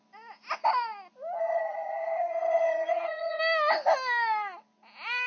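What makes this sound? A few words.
baby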